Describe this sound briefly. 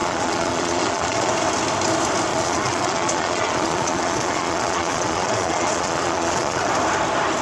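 Lamb pieces sizzling as they brown in an enamelled cast-iron pot, over a steady motor hum, with a few light clicks of metal tongs turning the meat.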